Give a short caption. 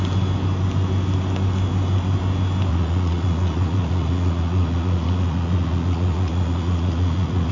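Steady low hum of kitchen machinery running, with a few faint clicks.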